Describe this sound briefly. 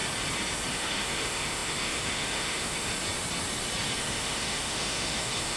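Narrow-gauge steam locomotive standing and blowing off steam low around its cylinders.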